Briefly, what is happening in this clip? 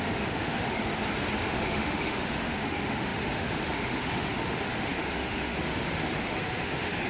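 Sea surf: small waves breaking and washing up a sandy beach in a steady rush, with a low rumble of wind on the microphone.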